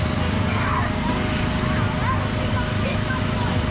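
Inflatable bounce house's electric blower fan running with a steady low rumble and hum, with children's shouts and calls over it.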